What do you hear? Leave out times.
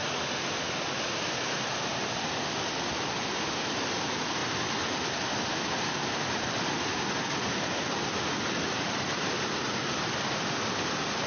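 Sea surf washing onto a sandy, rocky shore.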